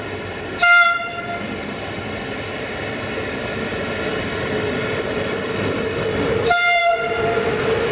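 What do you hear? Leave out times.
Electric locomotive horn sounding four short blasts in two pairs.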